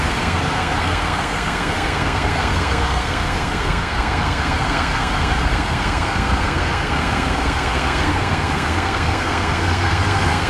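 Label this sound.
diesel engine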